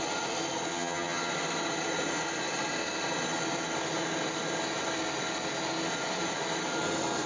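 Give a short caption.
Angle grinder running with an abrasive disc pressed against a spinning steel shock-absorber tube, grinding the paint off in a steady loud whine; the electric motor turning the tube runs underneath.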